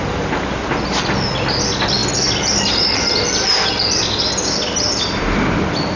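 A songbird singing a rapid run of short, high chirping notes for about four seconds over a steady background hum, with a sharp click about three and a half seconds in.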